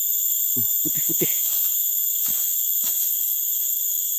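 Steady, high-pitched drone of a forest insect chorus, unbroken throughout, with a couple of faint clicks near the middle.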